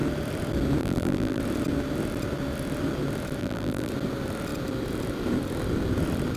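Quadcopter drone's electric motors and propellers running in flight, heard up close from the drone's own camera: a loud steady buzz with a whine that sags slightly in pitch.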